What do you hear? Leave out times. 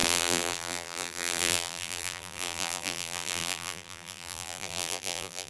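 Plastic packaging of a diamond painting kit crinkling as it is handled, with small bags of resin drills among it.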